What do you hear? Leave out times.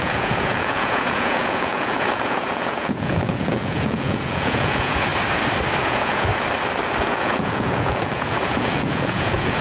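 Aerial firework shells bursting in a dense, continuous barrage of bangs.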